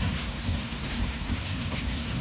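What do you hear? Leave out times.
Heavy rain falling steadily onto open water and grass: an even hiss with scattered drop ticks, over a low steady rumble.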